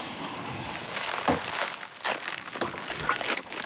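Plastic instant bibim-myeon noodle packet crinkling in the hands as it is handled and opened, in a few irregular crackly rustles.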